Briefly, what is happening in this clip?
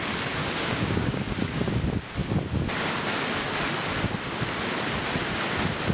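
Muddy flash-flood runoff rushing and churning down a dirt track and gully in a steady, loud roar of water, with wind buffeting the microphone.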